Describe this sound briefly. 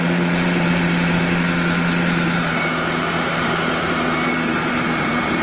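Royal 18-inch heavy-duty commercial upright vacuum cleaner running steadily on carpet: a loud, even motor whine with a steady high tone over a low hum.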